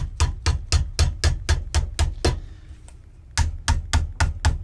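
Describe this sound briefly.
Soft-faced mallet hammering aluminium sheet over wooden form blocks, hand-forming the flange of a fuel tank end a little at a time.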